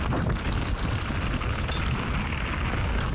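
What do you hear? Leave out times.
Intense Tracer enduro mountain bike riding over rough ground: steady rush of wind on the action-camera microphone with tyre roar and frequent short knocks and rattles from the bike over roots and rocks.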